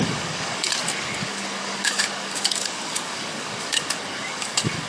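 About half a dozen sharp clicks and clinks of a glass bottle and a metal shaker tin knocking together and against the hands as they are flipped and caught in flair bartending.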